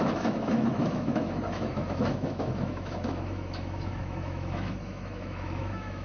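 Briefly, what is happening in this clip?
Four-cylinder diesel engine of a Mahindra 575 DI tractor running steadily at low speed.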